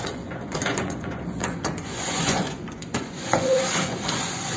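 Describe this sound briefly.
Padlock and latch on a wrought-iron security gate being worked by hand: irregular metal clicks, scrapes and rattles.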